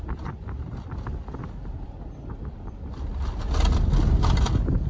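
Car driving along a sandy desert track, heard from inside with a window open: a steady low rumble of engine and tyres with rushing noise over it. The rushing grows louder about three and a half seconds in.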